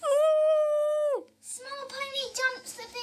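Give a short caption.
A child's voice imitating a horse whinnying.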